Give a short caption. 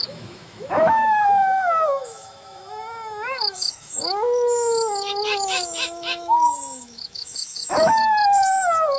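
An animal howling.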